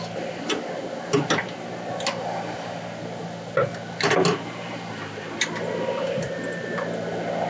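Irregular sharp metallic clinks of a socket and extension knocking against the engine's metal parts, several single clicks with a louder cluster about four seconds in.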